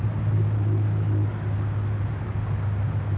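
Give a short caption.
A steady low hum with an even background hiss behind it.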